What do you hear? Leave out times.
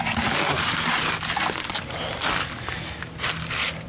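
Irregular scraping, crunching and knocking as wet refractory cement is scraped out of a bucket and packed by hand into a tire-rim mold, over a faint steady low hum.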